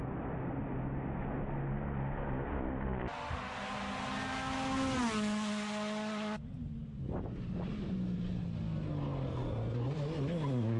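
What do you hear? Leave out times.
Rally cars going by at speed, one after another, engines revving high and climbing through quick upshifts.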